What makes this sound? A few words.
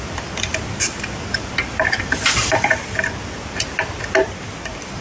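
tweezers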